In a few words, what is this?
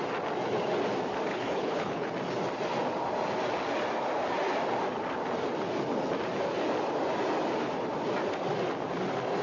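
freight train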